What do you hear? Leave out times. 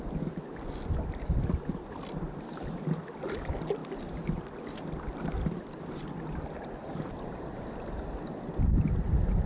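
Shallow river rapids running steadily as a close, even rush of water.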